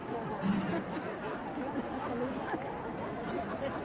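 Many people talking at once: a steady crowd chatter of overlapping voices.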